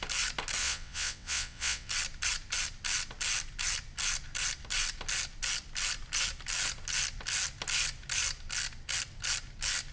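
Canon Dial 35 spring motor being wound by twisting its winding grip, its film-advance gears giving a steady run of clicking rasps, about four or five a second. The gears and spring motor have just been cleaned of old grease and dosed with graphite lubricant, and they are being run in.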